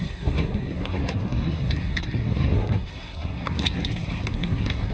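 Mountain bike riding fast down a loose rocky trail: wind rushing over the microphone and tyres running over stones, with frequent sharp clicks and rattles from stones and the bike.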